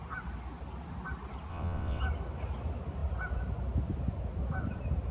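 A bird calling repeatedly, about six short calls roughly a second apart, over a steady low rumble.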